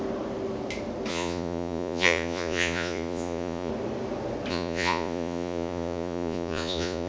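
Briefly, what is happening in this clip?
Small splashes and drips of shallow water as a sphynx cat steps and shifts about in a plastic basin. The splashes are short and scattered.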